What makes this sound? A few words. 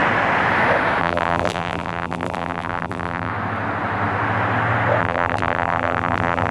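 traffic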